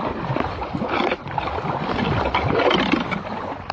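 Floodwater splashing and sloshing as debris is cleared from a clogged storm drain under the water, with a few sharp clicks. The splashing eases near the end.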